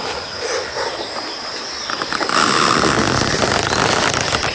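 Crinkly rustling, building about two seconds in and stopping near the end, over a steady high-pitched insect drone.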